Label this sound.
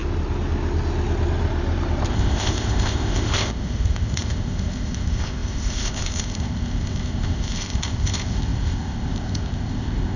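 telehandler engine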